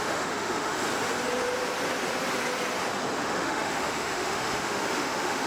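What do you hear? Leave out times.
Large flatbed UV printer running: a loud, steady rush of machine noise as the print carriage shuttles across the bed.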